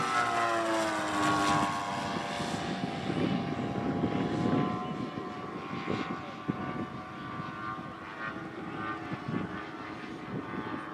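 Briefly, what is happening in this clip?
Propeller engines of two RC model aerobatic planes flying display passes together, their pitch sliding up and down as they pass.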